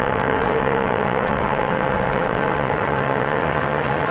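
Compact farm tractor engine running steadily at a constant speed as the tractor drives forward.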